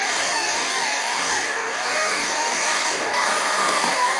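Stihl battery chainsaw cutting through an oak limb. Its motor whine wavers up and down and dips sharply about two seconds in as the chain bogs in the wood, then runs steadier from about three seconds in.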